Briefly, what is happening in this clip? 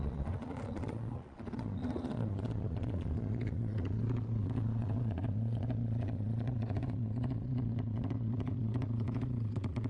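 Drag-style motorcycle engine with a bare racing exhaust, running hard and steady while ridden.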